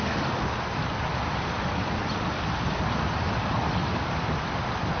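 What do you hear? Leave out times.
Small rock waterfall splashing into a garden pond, a steady rushing of falling water, under a low, uneven rumble of wind on the microphone.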